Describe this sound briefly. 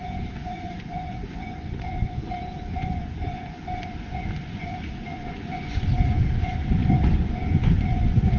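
Electric commuter train running.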